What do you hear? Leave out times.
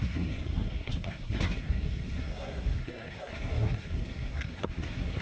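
Mountain bike ridden fast down rough, rocky dirt singletrack: a continuous rumble of wind buffeting and tyres on loose dirt, broken by frequent sharp clicks and knocks as the bike rattles over rocks and roots.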